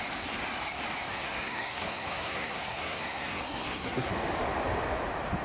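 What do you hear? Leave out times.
A Great Western Railway Hitachi Intercity Express Train passing close at speed, with a loud, steady rush of wheels on rail and air.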